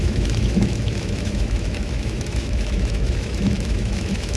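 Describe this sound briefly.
Inside a Toyota Celsior's cabin while driving on wet pavement in rain: a steady low road rumble with the hiss of tyres on the wet surface and rain on the car, with small irregular knocks.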